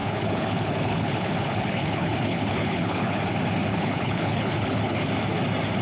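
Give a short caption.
Diesel engine of a railway track maintenance machine with a conveyor boom running with a steady, even drone, with a few faint light clicks over it.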